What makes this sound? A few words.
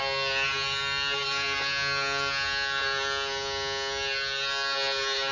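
hair clippers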